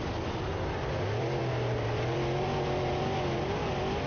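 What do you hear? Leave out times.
A field of dirt late model race cars with V8 engines running at speed around the track, several engines overlapping.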